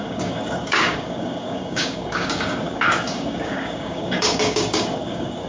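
Eggs being cracked into a blender jar: a handful of sharp taps and clicks of shell against the jar, the loudest about a second in, with a quick run of them about four and a half seconds in.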